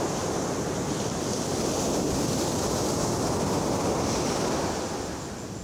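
Sea surf washing up on a sandy beach: a steady rush of breaking waves that fades down about four and a half seconds in, with some wind on the microphone.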